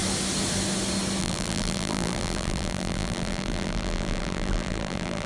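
Steady factory-hall background noise: a constant low hum with an even hiss over it and no distinct events.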